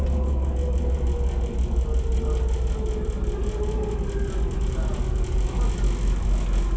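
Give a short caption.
AnsaldoBreda driverless metro train running through a tunnel over a low rumble of wheels on rail, its traction motors whining in a steadily falling pitch as it slows for a station stop.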